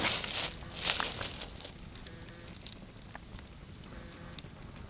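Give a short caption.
Wood campfire crackling.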